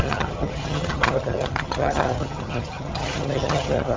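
Background voices of players and spectators calling and chattering around an outdoor baseball field, with a few brief sharp sounds.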